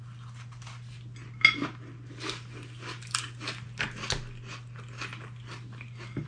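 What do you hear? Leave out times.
Biting and crunchy chewing of a digestive biscuit topped with coleslaw.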